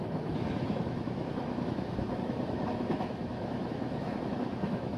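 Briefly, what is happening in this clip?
Running noise of a moving Indian Railways passenger train, heard from an open window, with wheels clattering over the rail joints.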